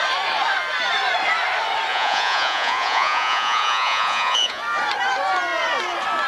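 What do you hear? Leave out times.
Football spectators shouting and cheering, many voices overlapping.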